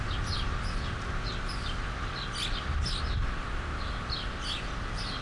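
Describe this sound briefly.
Small birds chirping over and over, with a low outdoor rumble underneath.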